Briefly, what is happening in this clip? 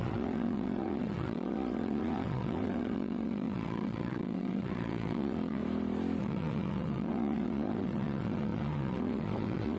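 Dirt bike engine running on the throttle, revs rising and falling as it rides along.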